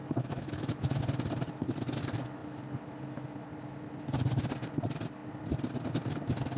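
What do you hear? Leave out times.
A mezzaluna rocking and chopping diced red onion and carrot on a wooden cutting board: a quick, uneven run of knocks and scrapes of the curved blade on the wood.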